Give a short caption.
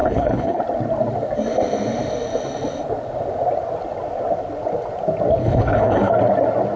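Scuba diver breathing through a regulator underwater.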